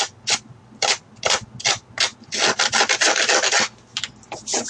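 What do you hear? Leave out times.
Hands rubbing and rustling layered patterned paper and cardstock in many short, separate strokes.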